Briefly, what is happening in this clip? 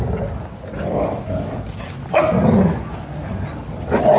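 Several dogs vocalising at close range.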